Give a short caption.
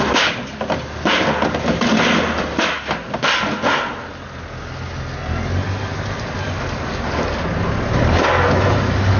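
Farm tractor's diesel engine running while its front loader tips a load of hay and manure onto a pile, with a string of knocks and clatters.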